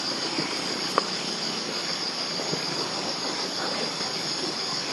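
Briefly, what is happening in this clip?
Steady, faint chorus of insects: a high, fast-pulsing trill that runs on unbroken, with a few faint ticks scattered through it.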